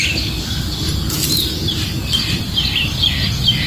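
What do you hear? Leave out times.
Small birds chirping on and off.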